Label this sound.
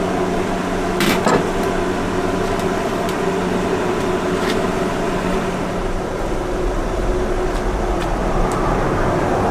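machine hum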